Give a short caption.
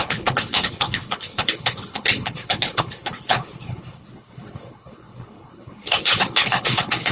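A deck of oracle cards being shuffled by hand.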